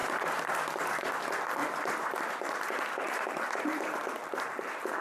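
Audience applauding: dense clapping from many hands that slowly grows quieter.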